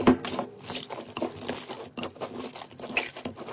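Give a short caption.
Slime being squeezed and kneaded by hand in a bowl: rapid crackling and popping clicks and squishes.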